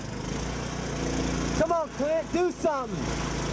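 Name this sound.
small engine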